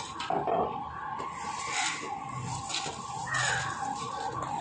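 Wooden spatula stirring and scraping coriander seeds in a dry nonstick pan, the seeds rattling quietly as they are dry-roasted on a low flame, with a few sharper scrapes.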